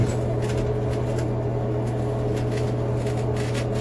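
Steady low hum with a few faint, light clicks and taps as a porcelain wall-hung sink is settled onto its wall bracket.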